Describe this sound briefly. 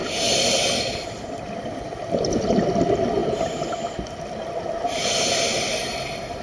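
Scuba diver breathing through a regulator underwater.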